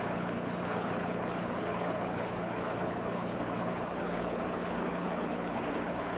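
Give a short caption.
Concrete-plant machinery running with a steady mechanical hum.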